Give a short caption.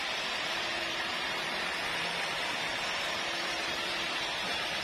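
Band sawmill running, its blade cutting lengthwise through a teak log: a steady, unbroken hiss of saw and wood.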